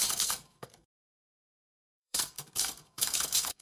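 Typewriter keys clacking in quick runs, striking out a line of text: one run in the first second, a pause, then a second run about two seconds in that stops just before the end.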